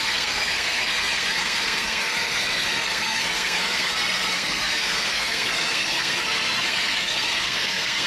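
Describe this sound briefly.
Sawmill band saw running steadily, its blade cutting lengthwise through a teak log on the carriage: an even, unbroken noise.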